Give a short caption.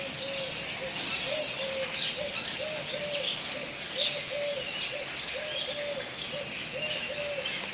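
Common starlings (Sturnus vulgaris) chattering.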